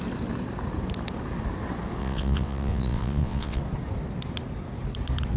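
Keyboard keys being pressed: sharp, irregular clicks, some in quick runs of two to four, over a steady low rumble.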